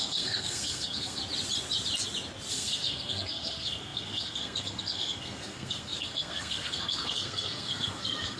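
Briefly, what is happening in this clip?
A flock of young chicks peeping, many short high-pitched cheeps overlapping without a break.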